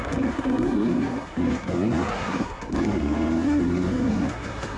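Enduro dirt bike engine revving up and down in several short swells, then holding steady revs for a second or so before dropping back near the end.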